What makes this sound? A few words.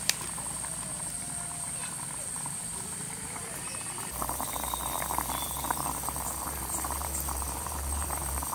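ambience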